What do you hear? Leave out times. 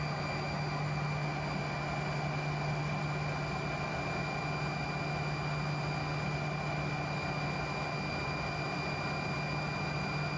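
Tupolev Tu-134's rear-mounted Soloviev D-30 turbofans running steadily, heard inside the cabin: a constant high whine over a low hum and rushing noise, typical of the jet on the ground moving along the taxiway.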